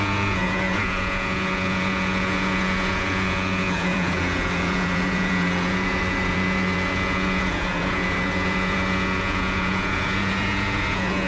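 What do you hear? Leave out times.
Yamaha Blaster 200's single-cylinder two-stroke engine running under way on the road, holding a fairly steady note at cruising speed and dipping and picking up again a few times as the throttle changes.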